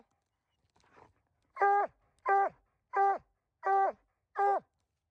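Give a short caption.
A coonhound barking treed at the foot of a tree, the steady chop a hound gives when it has a raccoon up the tree.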